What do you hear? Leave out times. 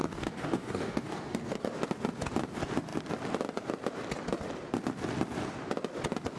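Starmine fireworks barrage: aerial shells bursting in rapid, unbroken succession, a dense stream of booms and crackle with no pause.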